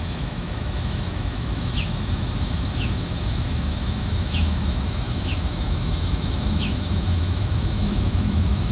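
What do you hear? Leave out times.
Old ceiling fan turning slowly.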